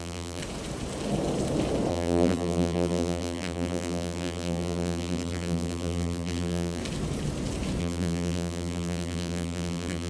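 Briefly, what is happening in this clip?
Steady heavy rain.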